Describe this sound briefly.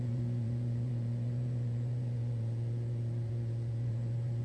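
Propeller aircraft's engine droning steadily in the cabin with a deep hum.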